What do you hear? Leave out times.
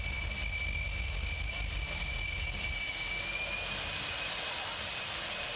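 Large jet engine running steadily at high power, a high turbine whine over a low rumble.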